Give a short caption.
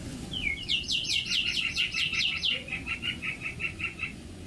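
A bird calling.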